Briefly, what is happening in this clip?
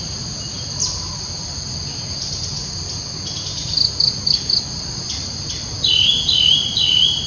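Steady high-pitched insect chorus, like crickets.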